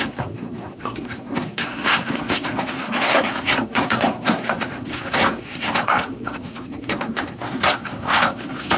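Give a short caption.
Corrugated cardboard pieces being handled and slotted together: repeated rubbing and scraping of cardboard against cardboard, with sharp taps and knocks now and then.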